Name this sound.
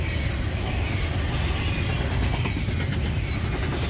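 freight train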